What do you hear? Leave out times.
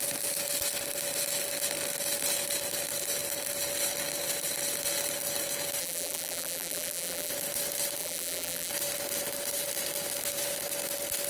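Stick (shielded metal arc) welding with a 7016 low-hydrogen electrode at about 115 amps.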